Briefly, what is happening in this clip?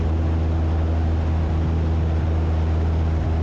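Cessna 172's piston engine and propeller droning steadily in flight: a loud, even low hum with a rush of air over it, unchanging throughout.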